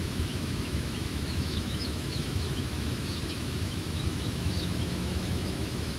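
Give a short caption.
Outdoor meadow ambience.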